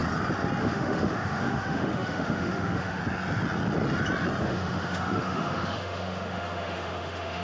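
Sonalika tractor's diesel engine running hard under heavy load, pulling a disc harrow through dry soil, with a steady low drone beneath rough noise. The black smoke shows the engine is labouring at full throttle. It eases off slightly about six seconds in.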